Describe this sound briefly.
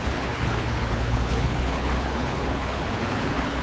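Alstom R160A subway train coming to a stop at an elevated station.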